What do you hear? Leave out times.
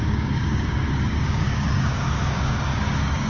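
Combine harvester, the Massey Ferguson 86, running steadily with a low, even engine drone.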